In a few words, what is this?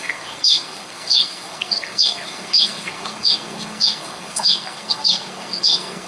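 bird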